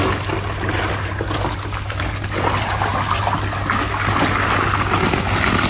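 Water running and splashing steadily, like a pour or outflow into a fish tank or pond.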